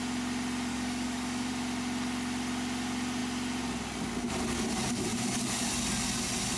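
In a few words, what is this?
car engine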